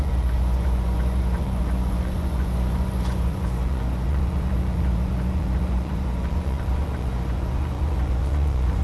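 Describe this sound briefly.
Semi-truck's diesel engine running at a steady low idle.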